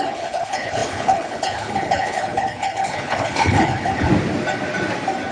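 Cattle splashing and plunging through the water of a cattle dip tank, with a dense clatter of knocks and splashes. A few lower sounds come near the end.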